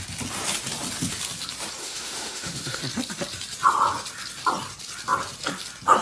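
A dog panting quickly and rhythmically, with five short, louder sounds in the second half; the last one, near the end, is the loudest.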